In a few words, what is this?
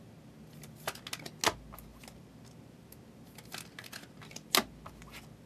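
trading cards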